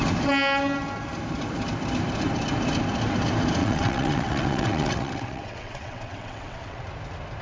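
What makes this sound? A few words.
diesel locomotive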